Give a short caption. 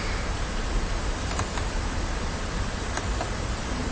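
A few scattered mouse clicks, some in quick pairs, over a steady low hum and hiss of microphone and room noise.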